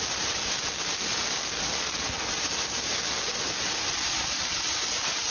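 A steady, even hiss like static or light rain, switching on abruptly out of silence and holding unchanged.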